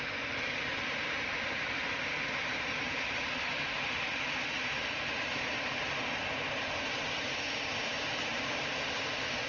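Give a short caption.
Airbus A319 airliner's twin jet engines running steadily at low power as the aircraft taxis and turns on the runway: a loud, continuous whine over a rumble.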